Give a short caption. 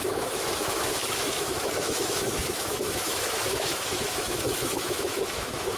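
Wind buffeting the microphone, with sea water washing against a boat's side; an uneven, gusty rush that never stops.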